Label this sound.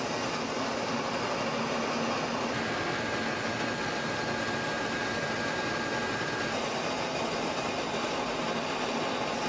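jet aircraft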